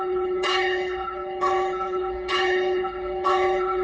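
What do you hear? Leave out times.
Small 230 kg church bell ringing.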